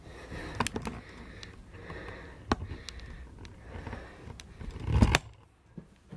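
A person breathing hard close to the camera microphone, catching their breath, with a few sharp clicks and a louder handling rustle about five seconds in.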